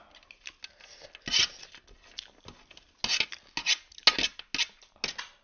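Close-miked eating of dry, crunchy chicken chatpate: irregular crackly crunches from biting and chewing the puffed-rice mix, mixed with spoon-and-plate clatter. The crunches grow busiest in the second half.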